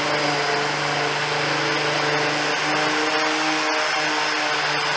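Electric angle grinder running steadily with an abrasive disc against the painted steel bonnet, stripping the paint back to bare metal. A constant motor whine sits over a grinding hiss.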